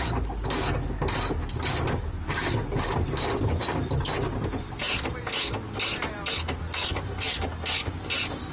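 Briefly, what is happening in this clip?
Hand socket ratchet clicking as it backs out the bolts holding the rear seatbelt and seat-back latch loops.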